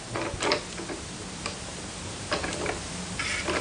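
A few faint, irregular clicks from the elevation mechanism of a metal-and-plastic OO gauge model railgun cannon as the barrel is pressed to raise or lower it into its click-stop positions.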